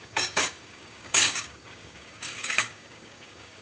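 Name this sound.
ladle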